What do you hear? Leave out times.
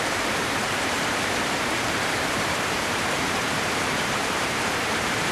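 Small stream flowing over a shallow stony riffle: a steady, even rush of water.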